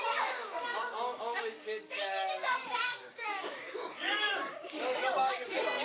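Overlapping voices: several people talking and calling out over one another, crowd chatter with no single clear speaker.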